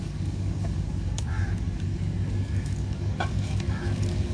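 A spoon scraping tomato-and-onion paste out of a hot pan on the fire, with a few sharp clinks of metal on the pan, over the sizzle of the cooking paste.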